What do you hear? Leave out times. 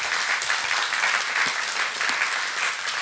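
Congregation applauding: many hands clapping, dense and steady.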